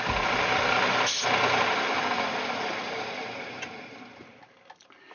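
Metal lathe running, with a brief hissing scrape about a second in. Its noise then fades away over the last couple of seconds as the chuck spins down.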